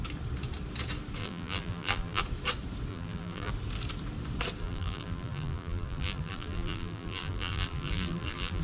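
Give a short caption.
Irregular metallic clicks and clinks of hand tools working on a motorcycle's underside as fasteners are loosened by hand, over a low steady rumble.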